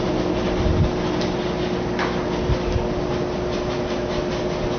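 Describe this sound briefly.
Steady hum of a household appliance running, with a constant low tone.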